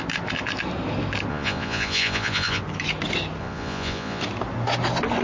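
Small clicks and scraping of a new chrome exterior door handle and its lock cylinder being handled, in two quick flurries, the first right at the start and the second about one and a half seconds in. A faint low hum runs underneath.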